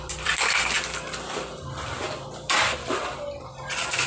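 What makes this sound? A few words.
shovel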